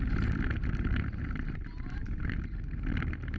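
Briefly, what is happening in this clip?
Side-by-side UTV driving on a dirt track, its engine running with a dense rattle from the open cab, heard from inside the cab.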